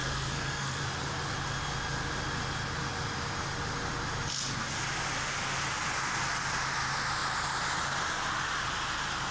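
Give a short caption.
Hanta Systems AMP-02 automatic carpet-washing machine running: a steady hiss of water jets spraying from its nozzles onto the rug over machine noise, the hiss swelling and easing a few times.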